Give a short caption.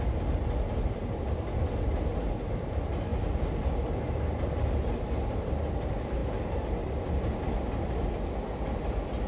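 Rumble of a passenger train's coaches rolling steadily across a viaduct, blended with the steady rush of waterfall water falling close to the microphone.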